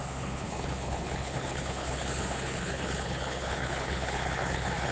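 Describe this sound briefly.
An engine running steadily at an even speed: a low, constant-pitched drone.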